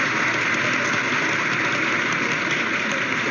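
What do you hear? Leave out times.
An audience applauding steadily, a dense patter of many hands clapping, heard through an old speech recording.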